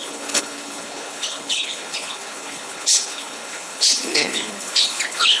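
Budgerigars giving short, sharp chirps, scattered through, over the steady hum of an electric fan.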